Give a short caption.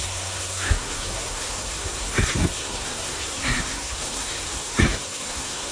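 Steady hiss of rain falling on forest foliage, with a few irregular footsteps on the trail.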